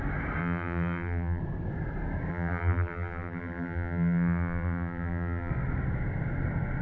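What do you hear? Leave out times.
Cabin noise inside a Luidor-225019 (GAZelle Next) minibus under way: a steady engine hum and road noise.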